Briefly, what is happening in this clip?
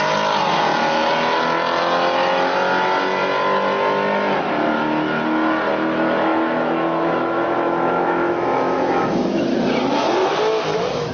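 Modern Hemi V8 drag cars accelerating hard down the strip.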